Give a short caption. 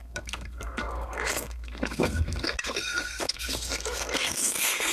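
Close-miked eating sounds: wet chewing and slurping of jjimdak's glass noodles and braised chicken, mixed with crunchy bites.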